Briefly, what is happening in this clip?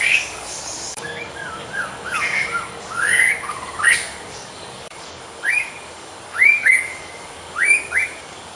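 White-rumped shama singing.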